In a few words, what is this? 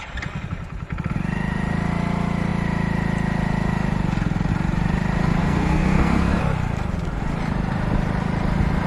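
motorcycle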